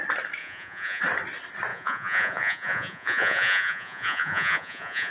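Plastic bottle knocking and scraping on a terrazzo floor as a Shih Tzu pushes it about with her nose and paws, in an irregular run of clicks and short scrapes.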